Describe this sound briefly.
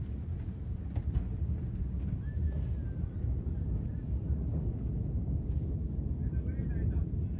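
Blast of a very large ammonium nitrate explosion reaching the microphone.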